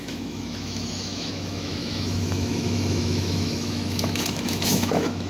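Freezer door pulled open at the start, followed by a steady low hum with a higher tone above it from the open freezer. About three and a half seconds in, a cardboard box of frozen corn dogs is pulled out from among the frozen packages, with a few quick knocks and scrapes.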